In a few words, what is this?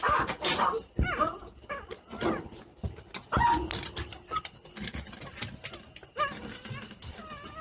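puppy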